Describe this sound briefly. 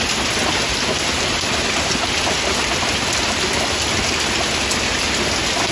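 Steady rain falling: an even hiss of many drops, with single drops ticking out sharply here and there.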